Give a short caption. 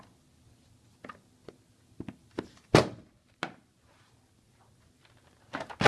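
Heavy hardcover books knocking and thudding on a table as they are set down and opened: a string of separate knocks.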